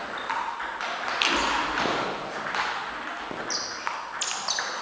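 Table tennis rally: a celluloid ball ticking against bats and bouncing on the table, with sharp clicks at uneven intervals.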